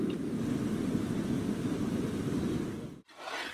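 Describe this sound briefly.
Long steel spoon stirring thick carrot halwa in a large aluminium pot.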